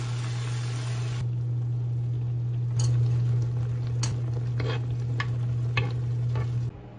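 Water poured into a hot pan of sautéed diced ingredients sizzles loudly for about two seconds. The curry then bubbles quietly while a wooden spatula stirs and taps the pan, over the steady low hum of an induction cooktop. Near the end there is a single clink of a ceramic plate.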